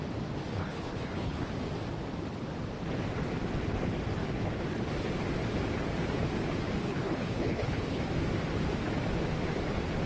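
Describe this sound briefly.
Rushing white water at a small dam.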